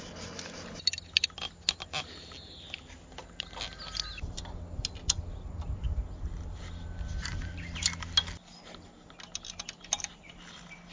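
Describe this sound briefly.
Clattering and clicking of gear being handled and fitted together.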